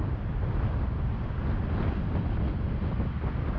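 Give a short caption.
Car driving at freeway speed: a steady rumble of tyres on the road with wind noise.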